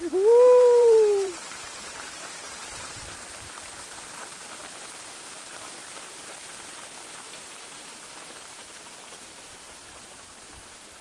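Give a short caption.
Steady rushing hiss of a thin waterfall, little water falling over a tall drop.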